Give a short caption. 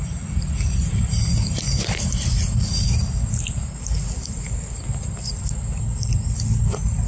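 Baby macaque chewing and biting a soft ripe banana close to the microphone: scattered wet mouth clicks and smacks.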